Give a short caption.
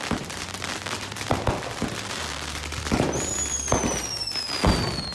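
A 500-gram consumer fireworks cake firing a rapid barrage: repeated launch shots and crackling aerial bursts.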